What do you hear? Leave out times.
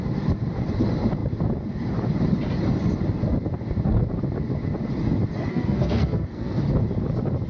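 Indian Railways passenger train running at speed, heard from an open coach doorway: a steady, loud rumble of wheels on the rails with some clickety-clack from the track.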